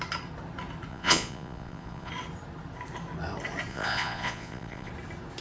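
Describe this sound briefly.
Scattered metal clinks and light knocks from car suspension parts and hand tools being handled.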